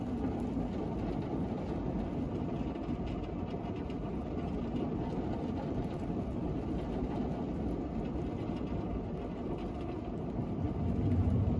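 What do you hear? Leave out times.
Drive-through car wash machine working on the car, heard from inside the cabin: a steady machine hum with water spraying against the glass and body.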